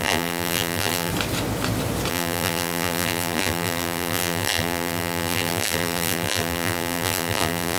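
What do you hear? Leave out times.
Panini Mosaic basketball trading cards being flipped through by hand, each card slid off the stack with a faint click or snap.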